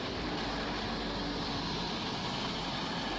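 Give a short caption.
Passenger multiple-unit train running along the platform, a loud, steady rumble of wheels and engine.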